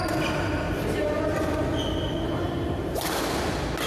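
Badminton rally: sharp smacks of rackets striking a shuttlecock, with a loud swish just after three seconds in and a crisp hit at the very end, over background voices in the hall.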